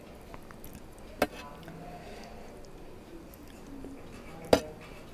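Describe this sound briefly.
Close-up eating sounds: fingers squishing rice and gravy together on a steel plate, with chewing and many small scattered clicks.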